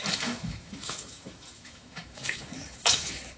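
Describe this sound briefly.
A thin metal chain necklace jingling and clinking in the hands, in several short rattling bursts.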